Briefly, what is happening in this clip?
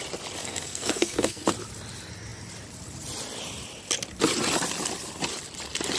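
A thin plastic trash bag and boxed, blister-packed items rustling and crinkling as a gloved hand rummages through them, with scattered clicks and knocks of packaging.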